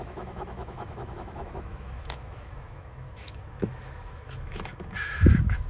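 A metal jewellery piece rubbed back and forth in quick scratching strokes as it is tested for gold, then a clunk about five seconds in as something is set down.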